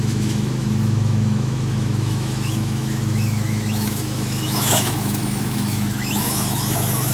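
Brushless electric RC monster truck (Redcat Volcano EPX Pro) driving on grass, its motor whine rising briefly a few times, with a short clatter about four and a half seconds in. A steady low drone runs underneath.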